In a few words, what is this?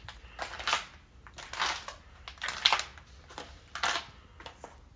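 footsteps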